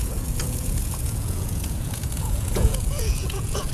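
Cooking fire crackling with irregular sharp pops over a steady low rumble.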